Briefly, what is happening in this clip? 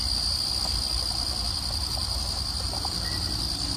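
Insects trilling steadily outdoors, a single unbroken high-pitched tone, over a faint low rumble.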